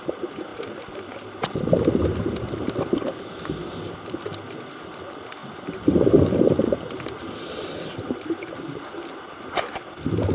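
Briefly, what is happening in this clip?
A scuba diver's breathing heard underwater: a short hiss on each breath in.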